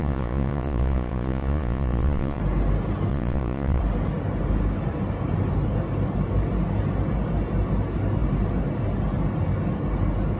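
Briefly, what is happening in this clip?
Steady low hum and rumble of background noise, unchanging throughout, with no distinct events.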